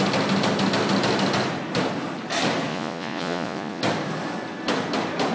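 Motorum 2044 CNC punch press punching sheet metal. For about two seconds it fires a rapid run of strokes over a steady hum, then it switches to single punches spaced about half a second to a second apart.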